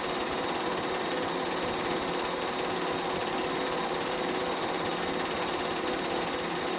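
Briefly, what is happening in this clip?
Film projector running with a steady mechanical clatter of its film-advance mechanism, the only sound on an otherwise silent old game film.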